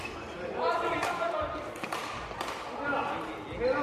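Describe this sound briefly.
Several people talking and calling out, echoing in a large gymnasium, with many sharp knocks and taps from badminton play: rackets hitting shuttlecocks and shoes on the wooden court floor.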